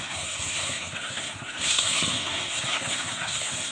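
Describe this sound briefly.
Farm machine engine running steadily, its firing heard as a dense low pulsing.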